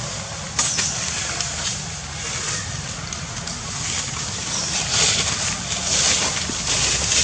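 Steady wind rumble buffeting the microphone over an even outdoor hiss, with a few short soft taps and rustles, one about half a second in and more in the second half.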